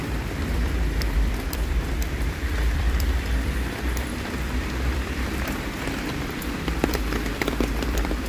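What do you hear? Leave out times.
Rain falling on a wet city street: a steady hiss with many small drop ticks, over a low rumble.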